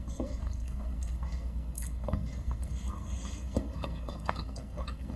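A person chewing a mouthful of chicken curry and rice, with small wet mouth clicks and smacks close to the microphone, over a low steady hum.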